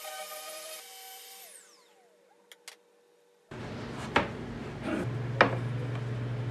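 DeWalt random orbital sander running on a wooden tabletop, then switched off and spinning down with a falling whine about one and a half seconds in. Later, two sharp wooden knocks as pieces of a wooden jig are set against each other, over a steady low hum.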